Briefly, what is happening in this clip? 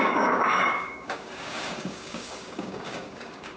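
Dishes and cutlery being handled: irregular knocks and clatters, a few of them ringing briefly as clinks.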